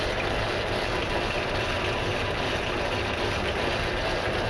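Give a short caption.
Drummond round-bed lathe running steadily under its belt drive: a continuous mechanical hum and whir from the spinning spindle, belt and pulleys.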